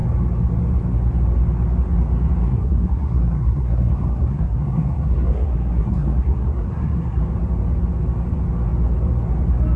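Steady low hum of a hall's air-conditioning or ventilation, with no other distinct events.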